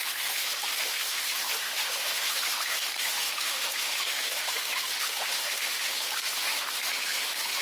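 Small stone street fountain, its metal spouts pouring water into the stone basin: a steady splashing and trickling.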